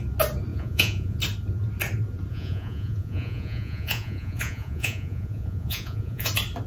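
Close-up chewing of a turkey leg: faint, irregular wet mouth clicks and smacks, about one or two a second, over a low steady hum.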